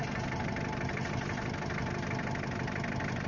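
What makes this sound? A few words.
diesel engine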